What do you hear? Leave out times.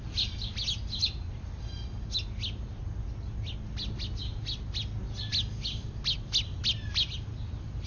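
House sparrows chirping, short chirps in quick runs throughout.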